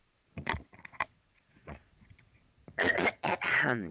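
A person clearing their throat and coughing: a short rasp about half a second in, then a louder run of harsh coughs about three seconds in.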